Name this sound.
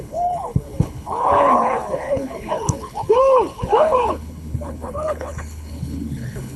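football players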